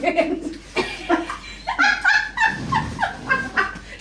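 Several women laughing and giggling in short bursts, with brief excited calls.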